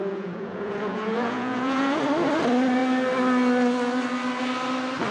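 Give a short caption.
Rebellion R-13 LMP1 race car's Gibson GL-458 4.5-litre V8 accelerating hard past the track fence, its pitch climbing to a loud peak.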